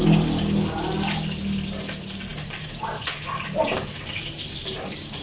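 Pork barbecue frying in oil in a pan, a steady sizzle, with a few sharp clicks of a utensil against the pan or plate in the second half.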